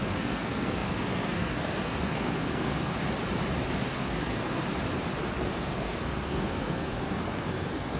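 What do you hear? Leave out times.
Waterfall pouring over stepped rock ledges into a pool: a steady, unbroken rush of falling water.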